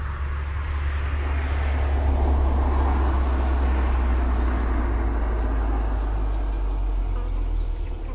Lachania, Griechenland - Lahania, Rhodos, lookout
On the lookout on the western side of the village overlooking Lahania Valley. Afternoon. There has been some rain earlier. Birds.Nuts falling down from an Eucalyptus tree. People coming home from work. Binaural recording. Artificial head microphone facing west.Recorded with a Sound Devices 702 field recorder and a modified Crown - SASS setup incorporating two Sennheiser mkh 20 microphones.
Περιφέρεια Νοτίου Αιγαίου, Αποκεντρωμένη Διοίκηση Αιγαίου, Ελλάς, 27 October 2021, 15:30